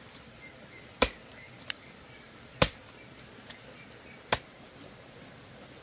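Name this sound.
hoe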